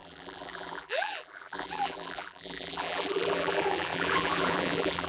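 Horror-film soundtrack of a rabid St. Bernard attacking: two short rising-and-falling cries about a second apart, then from about three seconds in a loud, dense burst of snarling and struggle.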